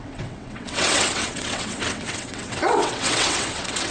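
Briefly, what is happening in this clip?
Plastic mailer bag crinkling and rustling in several bursts as hands rummage inside it.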